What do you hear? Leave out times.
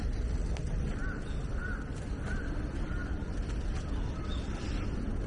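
A crow cawing.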